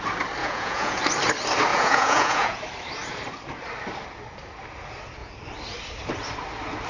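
Radio-controlled cars racing on a dirt track, their motors whining and tyres scrabbling, loudest around one and a half to two and a half seconds in.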